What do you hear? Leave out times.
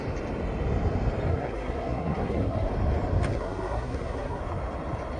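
Pickup truck engine approaching along a dirt road, heard as a low, uneven rumble.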